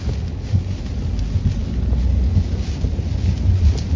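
Heavy tropical-storm rain beating on a moving car, with a steady low rumble underneath and scattered sharp drop hits.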